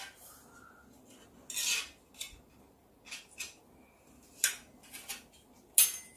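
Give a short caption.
Black frame parts of a 1/14-scale RC semi-trailer kit clicking and knocking against each other as they are handled and fitted, about a dozen sharp clicks at irregular intervals.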